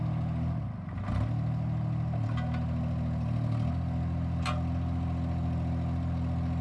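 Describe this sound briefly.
JCB Mini CX compact backhoe loader's diesel engine running steadily as the machine is driven and its loader and backhoe are worked. The engine note dips and shifts a few times, and there are a few short clicks and clanks.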